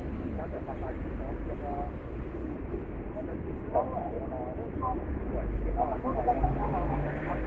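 Street traffic: a steady low rumble of vehicles, with people talking nearby, more voices from about four seconds in.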